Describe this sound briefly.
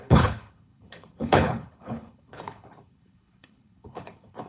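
Small hard items, lip products, being dropped and placed into a drawer: an irregular run of clacks and thunks.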